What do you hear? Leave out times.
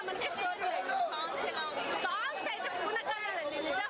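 A woman talking continuously into a microphone, with other people chattering in the background.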